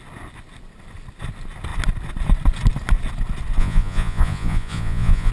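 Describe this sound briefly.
Mountain bike clattering and rattling over a rocky trail.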